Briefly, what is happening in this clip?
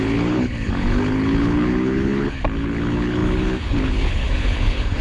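KTM 690 SMC R single-cylinder engine accelerating hard through the gears. The pitch climbs in each gear and drops back at each of four upshifts.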